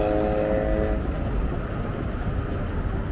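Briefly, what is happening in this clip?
Street traffic.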